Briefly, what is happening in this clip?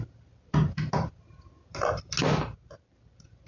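A small screwdriver working screws out of a laptop's plastic bottom cover, with scattered clicks, scrapes and light taps at an irregular pace as the screws are turned and the case is handled.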